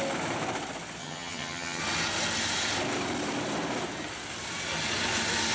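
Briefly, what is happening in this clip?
Pezzolato PTH 1200/820 truck-mounted drum wood chipper, driven by the truck's 480 hp MAN engine, running and chipping branches and trunks fed in by the loader crane.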